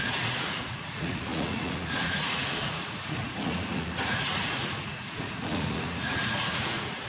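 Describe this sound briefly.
Automatic 3-6mm wire mesh welding machine running.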